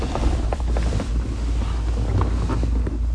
Sound effects > Vehicles
Leather Car Seat 1
Leather seat in a Jeep Wrangler Sahara. Sound of someone sitting in the chair, and movement in the chair.
chair, seat, leather